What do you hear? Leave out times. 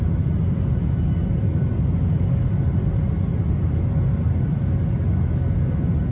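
Airliner cabin noise at a window seat beside the jet engine: a loud, steady low-pitched noise from the engines during the climb after takeoff.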